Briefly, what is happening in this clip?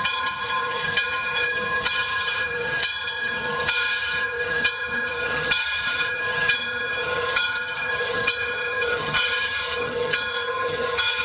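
Frisco 1630, a 2-8-0 steam locomotive, working slowly.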